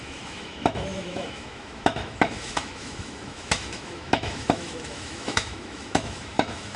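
Butcher chopping goat mutton with a blade: about a dozen sharp, irregularly spaced chopping strikes.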